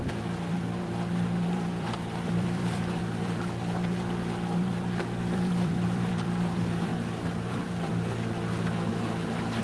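A boat's engine running at a steady speed, a constant hum over wind and water noise.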